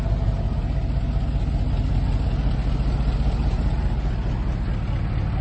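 Loaded dump truck's diesel engine running hard under load as the truck pulls across soft dirt, getting louder right at the start and then holding steady.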